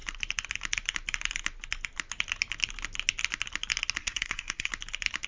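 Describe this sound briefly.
Steady typing on a custom mechanical keyboard, a Matrix 8xv2.0 Add in a full aluminium case with an aluminium plate and lightly lubed Cherry MX retooled black linear switches. Keystrokes follow close together.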